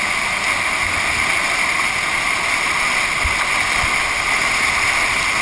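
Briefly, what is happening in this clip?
Rushing whitewater of a high, fast river rapid, a steady hiss of churning water with no let-up, and a few dull low thumps scattered through it.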